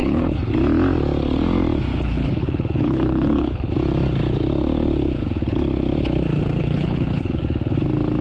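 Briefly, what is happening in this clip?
Off-road motorcycle engine running as the bike is ridden along a trail, its revs rising and falling again and again, with some rattle and clatter from the bike.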